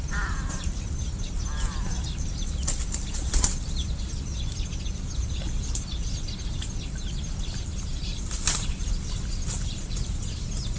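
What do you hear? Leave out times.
Thick mud sloshing and squelching as a body moves slowly through it, a dense crackle of small wet sounds over a steady low rumble, with a few sharp clicks.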